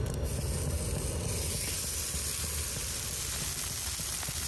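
A raw A5 wagyu beef patty hitting a hot cast-iron griddle pan and sizzling. The sizzle starts about one and a half seconds in, is loudest just after, then settles into a steady sizzle over a constant low rumble.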